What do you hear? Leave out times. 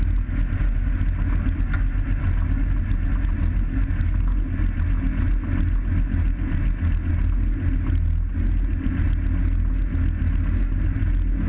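Light aircraft's piston engine and propeller running steadily during taxi, heard from inside the cockpit.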